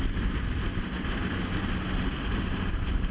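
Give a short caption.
Kubota DC-70 rice combine harvester working as it cuts and threshes rice: its diesel engine runs with a steady low hum under a broad, even mechanical noise from the machine.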